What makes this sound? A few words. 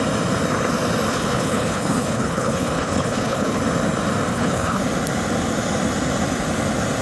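roar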